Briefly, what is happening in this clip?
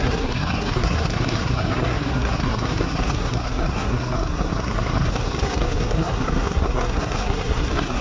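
English Electric Class 50 diesel locomotive 50015, its 16-cylinder engine working hard under full power ('thrash') as the train accelerates. A deep, steady engine drone sits under a high whine that climbs steadily in pitch.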